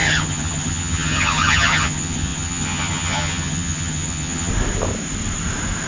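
Steady high-pitched insect drone, with a low rumble underneath.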